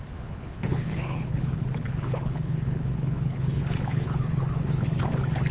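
A small motor running steadily with a low, even hum that sets in about half a second in.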